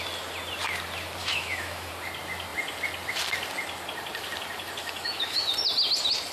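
Small birds chirping in quick runs of short notes: a burst at the start, falling chirps through the middle and another burst near the end, with a few sharp snaps in between.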